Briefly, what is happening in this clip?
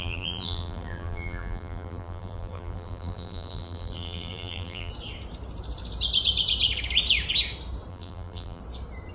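Outdoor birdsong: many short high chirps and a few falling notes.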